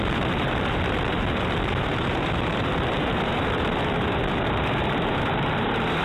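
Motorcycle riding along at speed: a loud, steady rush of wind and road noise, with the engine running underneath and its note showing a little more clearly near the end.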